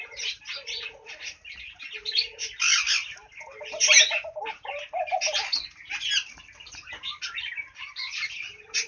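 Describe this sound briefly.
Laughing dove cooing.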